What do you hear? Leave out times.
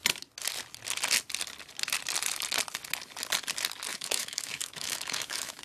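Plastic packaging crinkling and rustling as it is handled, in a dense run of irregular crackles.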